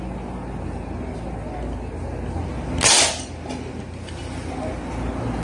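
A single shot from a homemade PVC combustion gun fuelled with pure denatured alcohol and no lacquer thinner: one sharp bang a little past the middle, with a brief ringing tail.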